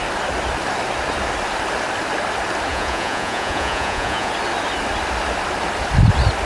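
Steady rushing water, like a stream, with faint high chirps above it and a brief low thump about six seconds in.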